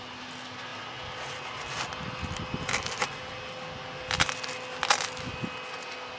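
Rustling and several short light knocks as the dust guard's fabric is handled and fitted against the UTV's plastic bodywork, over a faint steady hum.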